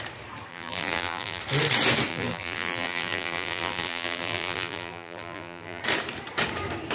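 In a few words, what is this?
plastic bag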